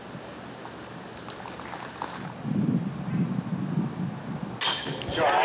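A hushed gallery at a disc golf putt, with a faint low murmur about halfway through. Near the end a sudden sharp metallic hit, the disc striking the basket's chains, and the crowd starts to cheer as the birdie putt goes in.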